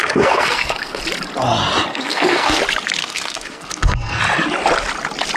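River water splashing and sloshing in irregular bursts as a person moves about while sitting in a shallow, cold river.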